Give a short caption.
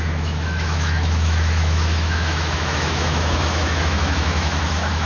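Narrowboat's diesel engine running steadily while cruising, a low even hum.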